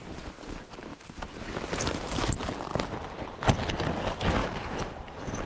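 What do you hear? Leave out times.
Someone pushing fast through dense forest undergrowth: branches and brush swishing against clothing.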